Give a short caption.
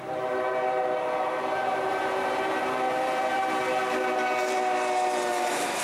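CSX freight locomotive's multi-tone air horn sounding for a grade crossing.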